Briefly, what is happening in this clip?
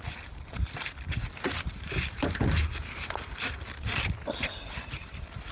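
Knocks, taps and shuffling on wooden dock boards close to the microphone, from slide sandals shifting and a fishing rod being handled and set down.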